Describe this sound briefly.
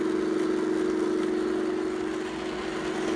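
Tamiya 1/16 Leopard 2A6 radio-controlled model tank running as it drives over gravel, a steady humming drone.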